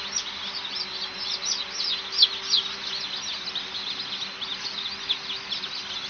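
A crowd of newly hatched chicks peeping nonstop, many short, high, downward-sliding cheeps overlapping, over a steady low hum.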